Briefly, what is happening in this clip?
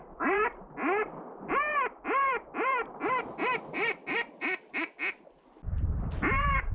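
Strings of loud, nasal mallard quacks blown on a Zink duck call.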